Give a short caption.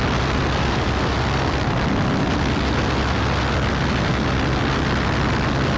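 Beechcraft Bonanza B35's flat-six piston engine and propeller running steadily in cruise flight, heard from a camera mounted outside the airframe. The engine drone is mixed with a heavy rush of wind over the microphone.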